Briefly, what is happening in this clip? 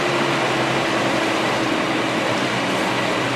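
Boat engine running steadily while under way, over a loud even rush of wind and water.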